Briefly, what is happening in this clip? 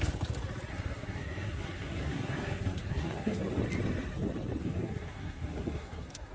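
Motorcycle engine running as it rides along a dirt track, with tyres crunching over the dirt.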